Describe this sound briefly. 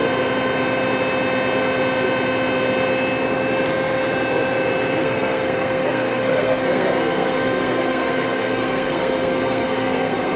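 Steady hum of emergency vehicles idling at a crash scene, holding a few steady tones.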